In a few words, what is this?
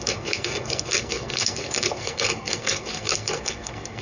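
pepper mill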